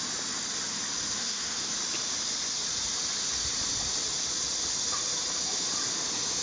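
Wind buffeting the camcorder's microphone, an uneven low rumble, over a steady high hiss of outdoor ambience.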